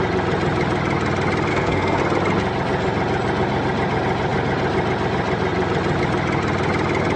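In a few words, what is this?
tractor engine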